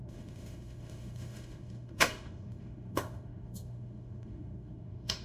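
Small objects being set down one by one on a stone countertop: a short rustle of bags, then sharp clicks and taps, the loudest about two seconds in and a quick double tap near the end.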